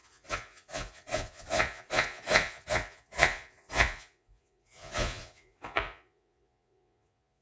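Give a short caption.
Knife chopping vegetables on a plastic cutting board.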